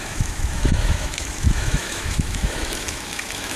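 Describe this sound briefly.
Steady rushing wind and road noise from moving along with road bicycles, with uneven wind buffeting on the microphone and a few sharp clicks.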